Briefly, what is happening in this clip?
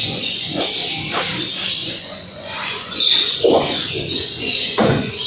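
Small birds chirping over and over, with knocks and scuffles of goat kids jostling on a concrete floor.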